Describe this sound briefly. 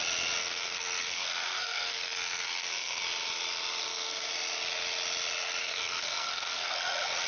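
Electric sheep-shearing handpiece running with a steady hum as its cutter works through an Icelandic sheep's fleece.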